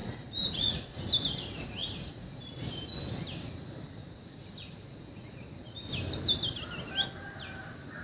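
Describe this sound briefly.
Birds calling outdoors.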